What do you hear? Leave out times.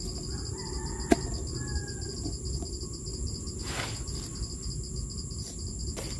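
Steady high-pitched insect chorus, with a faint low background hum.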